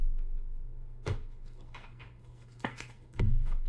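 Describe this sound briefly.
Trading cards and their packaging being handled on a table: scattered clicks, slides and rustles.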